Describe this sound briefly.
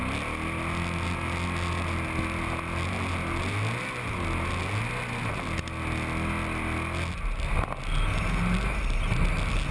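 Formula Offroad buggy engine heard from onboard, revving hard with its pitch swinging up and down as the throttle is worked.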